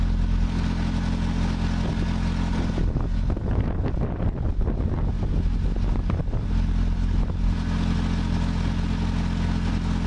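Sullivan D185Q5 portable air compressor's John Deere four-cylinder diesel engine running at a steady speed, with a rougher, noisier stretch in the middle.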